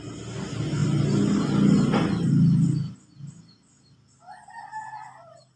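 A loud rushing noise swells for about three seconds and then cuts off sharply. A rooster crows once, briefly, near the end, while small birds chirp high and faint in the background.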